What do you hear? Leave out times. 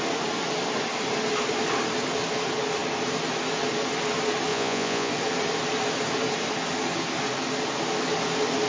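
Steady rushing kitchen noise with a steady hum, as a fish fillet simmers in sauce in a small frying pan over a gas burner.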